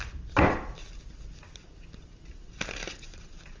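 Tarot cards being handled on a table: one sharp knock a little over half a second in, then a few faint taps and rustles.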